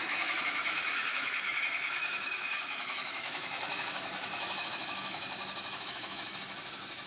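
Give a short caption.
Manual push reel lawn mower running over grass, its spinning cylinder blades cutting as it is pushed.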